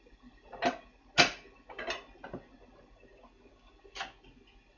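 Plastic seasoning containers being handled: about half a dozen short clicks and taps, the loudest about one and a half seconds in, a few more just after, and one more about four seconds in.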